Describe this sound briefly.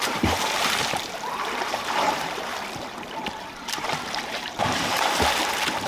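Pond water splashing and trickling around a small boat, with a few sharp knocks.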